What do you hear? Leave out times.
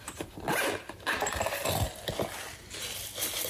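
Hands handling and squeezing silicone pop-it toy cases, one of them a zippered pouch, making irregular rustling, clicking and crunchy handling noises in bursts with short quiet gaps.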